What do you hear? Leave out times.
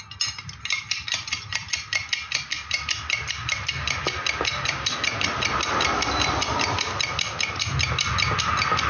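Hydraulic bottle jack being hand-pumped with its lever, a fast, even clicking of pump strokes as the ram rises.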